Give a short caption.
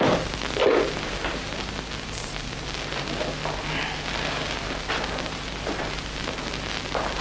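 A few sharp knocks and thumps of movement about a room.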